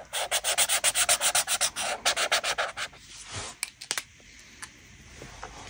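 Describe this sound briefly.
Felt-tip marker scrubbing back and forth on paper while colouring in.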